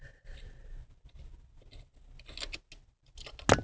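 Small clicks and scrapes of hands working a fastener and plastic parts loose from a 1988 Honda Civic's ignition switch under the steering column, with one loud sharp click near the end.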